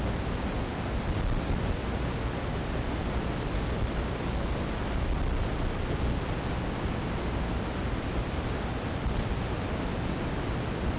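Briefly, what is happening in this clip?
Steady, loud hiss of static from an analog FPV video receiver's audio channel, an even rush with no motor tone or rhythm in it.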